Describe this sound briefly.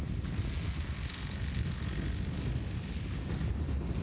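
Wind buffeting the microphone: a steady, dense low rumble with no distinct events.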